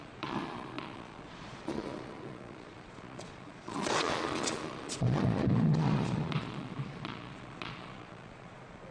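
Tennis ball bouncing on an indoor hard court, several sharp knocks about half a second apart, then a scuffle and a heavy dull thump about five seconds in, followed by a few more single knocks.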